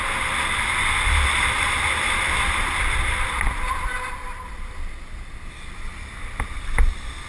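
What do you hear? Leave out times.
Wind rushing over the microphone with road noise during a fast descent down a mountain road.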